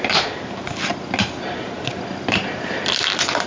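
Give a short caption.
A few sharp clicks of trading cards being flipped through.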